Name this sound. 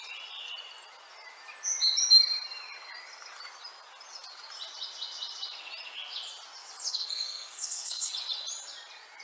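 bird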